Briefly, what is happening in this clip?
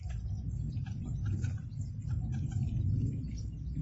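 Heron chicks in the nest giving short, high begging calls as a parent feeds them.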